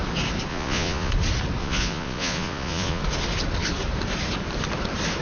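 Irregular crunching and rustling clicks over a steady low rumble.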